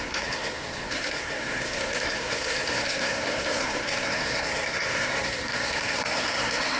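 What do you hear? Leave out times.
N gauge model train running on the track, its small motor whirring and the wheels rattling over the rails.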